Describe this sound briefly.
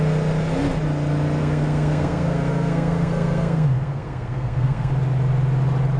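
1970 Chevrolet Chevelle SS's V8 with a big cam, heard from inside the cabin on the move.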